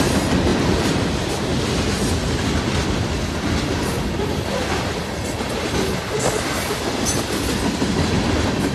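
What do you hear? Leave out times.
Freight cars of a Norfolk Southern train, boxcars and hoppers, rolling past at steady speed. Their steel wheels keep up a constant rumble, with clicks as they run over the rail joints.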